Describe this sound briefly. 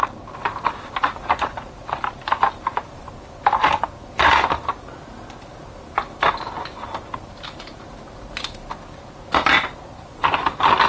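Clicks, taps and clacks of plastic and metal parts as a copier fuser unit is taken apart by hand with a screwdriver.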